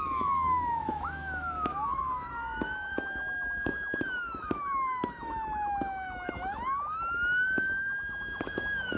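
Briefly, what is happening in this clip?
Emergency vehicle sirens from a fire engine and an ambulance driving past, with engine and road noise underneath.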